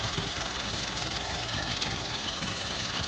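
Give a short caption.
XCMG LW300KN wheel loader's diesel engine running steadily as the machine drives up with a loaded bucket and lifts it high over a trailer, with a faint whine that rises and falls.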